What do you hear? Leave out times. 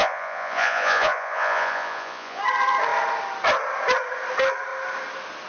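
Dogs play-fighting: a run of yips and whines, broken by several short, sharp sounds.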